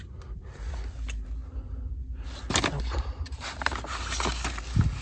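Scrapes, light knocks and rustling as someone moves about on a plastic vapor barrier and handles pleated air filters in a crawl space, over a low steady hum.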